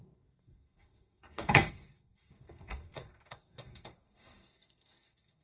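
Dometic RV refrigerator doors being handled: one loud thump about one and a half seconds in, then a run of lighter knocks and clicks as the doors and their latches are worked.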